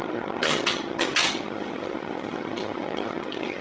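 Strut nuts clicking in a steel Unistrut channel as they are slid into position: four sharp clicks about a second in, over a steady background hum.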